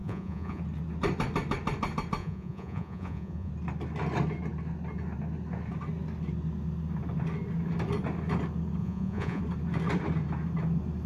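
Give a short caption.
Tata Hitachi excavator's diesel engine running steadily while its hydraulic rock breaker hammers rock in bursts of rapid blows, with scattered single knocks between bursts.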